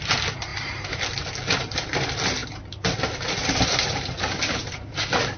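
Plastic model-kit sprues being handled and moved about: a dense run of small clicks, taps and rustles.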